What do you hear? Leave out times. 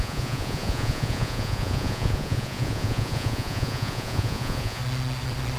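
Motors and propellers of a 787 mm X8 coaxial multirotor drone whining steadily in flight, the pitch wavering as the motors change speed.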